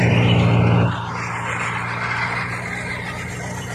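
Tractor-driven wheat thresher running steadily at work, a low engine hum with a rushing noise over it, louder for about the first second and then settling to a steady level.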